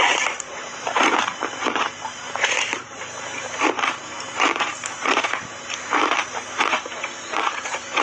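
Close-up chewing of a frozen ice bar coated in matcha powder: a bite, then a dozen or so sharp, irregular crunches, about one to two a second, as the ice breaks between the teeth.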